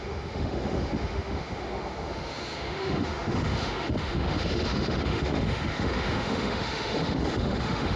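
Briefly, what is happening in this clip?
Boeing 767 freighter's turbofan jet engines running at low taxi power, a steady hum.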